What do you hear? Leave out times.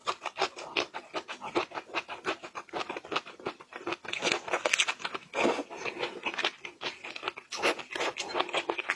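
Close-miked eating sounds of shrimp coated in fish roe: wet chewing, sucking and smacking, with a dense run of small crackling clicks.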